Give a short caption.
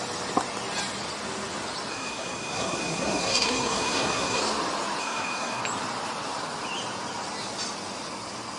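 Common hill myna calling.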